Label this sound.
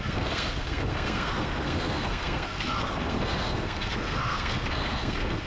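backup alarm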